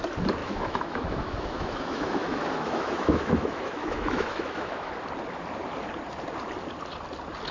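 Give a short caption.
Rushing water of river rapids around a paddle board.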